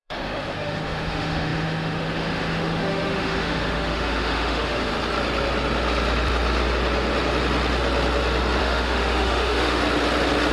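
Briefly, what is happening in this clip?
John Deere 7920 tractor's diesel engine running steadily, with a strong deep hum.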